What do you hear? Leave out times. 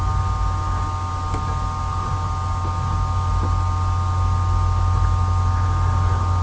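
Steady low electrical hum.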